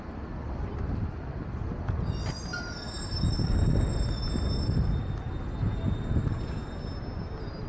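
City street traffic rumbling, with a high steady squeal of vehicle brakes from about two and a half to six seconds in, as the rumble swells.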